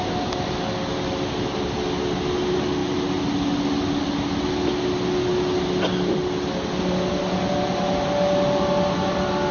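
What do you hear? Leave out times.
Flood-swollen Alaknanda river in spate, pouring over a submerged bridge with a steady, loud rushing of water.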